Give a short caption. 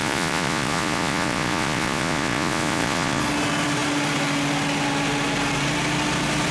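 Diesel engine and rotary snow blower of a rail-mounted subway snow-thrower car, running steadily as it blasts snow off the track.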